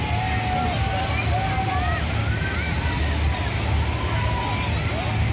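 Busy fairground noise: a steady low mechanical rumble from the running ride machinery, with crowd voices over it. The sound breaks off briefly near the end.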